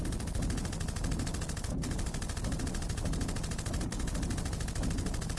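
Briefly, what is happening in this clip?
Rapid automatic gunfire.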